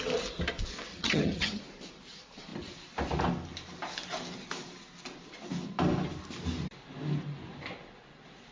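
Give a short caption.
A built-in microwave oven being pushed and slid into its kitchen cabinet niche: its metal casing scrapes and knocks against the cabinet in an irregular run of rubs and thumps.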